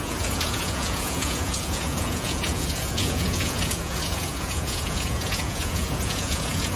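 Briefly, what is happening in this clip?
Heavy rain falling steadily.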